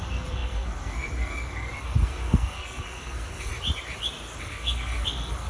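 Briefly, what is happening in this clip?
Outdoor ambience: small birds chirping in many short repeated calls over a steady low rumble.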